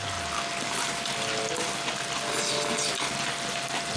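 Pork belly sizzling on an electric grill pan, with a few light clicks.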